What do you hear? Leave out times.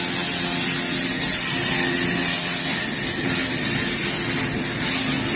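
1500 W handheld fiber laser cleaning head ablating rust and oxide off a steel panel: a steady, even sizzling hiss, over several steady low tones from the machine.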